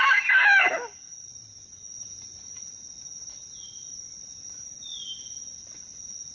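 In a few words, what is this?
rooster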